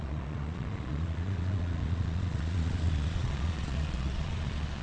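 Steady low rumble of a motor vehicle in motion, swelling slightly around the middle.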